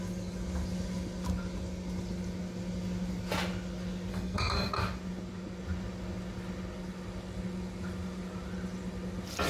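Chopped onions cooking in hot oil in an aluminium pot, a faint sizzle under a steady low hum. Two knocks of a utensil against the pot or stove come around the middle, the second louder.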